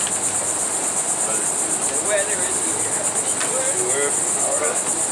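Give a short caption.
A steady, high-pitched insect chorus, a fast pulsing buzz.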